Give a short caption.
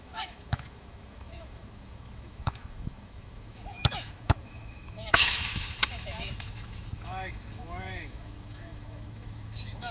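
Beach volleyball rally.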